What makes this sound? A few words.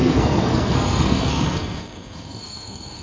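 train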